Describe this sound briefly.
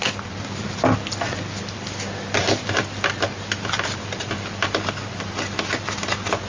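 Tarot cards being handled and shuffled by hand over a wooden tabletop.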